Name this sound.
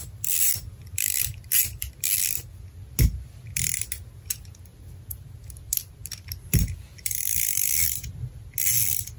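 ratchet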